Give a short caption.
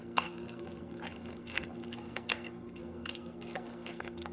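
Fork mashing and stirring potato filling by hand in a glass measuring cup: irregular sharp clicks of the metal tines against the glass, over the soft wet sound of the mash.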